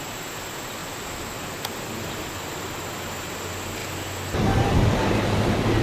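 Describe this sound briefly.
A steady high-pitched insect drone over a faint hiss.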